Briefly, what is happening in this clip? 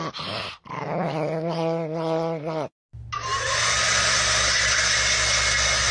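A small dog growling.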